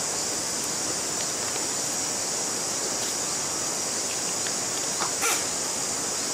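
Steady high-pitched insect chorus. One short sharp sound cuts in a little past halfway, with a fainter one just before it.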